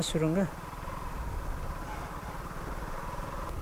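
Motorcycle running at low riding speed, a steady low rumble of engine and wind on the microphone, after a few spoken words that end about half a second in.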